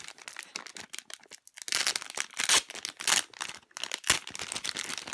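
Clear plastic packaging crinkling and rustling as hands open it to get a squishy toy out, in irregular rustles that are loudest about two to three and a half seconds in.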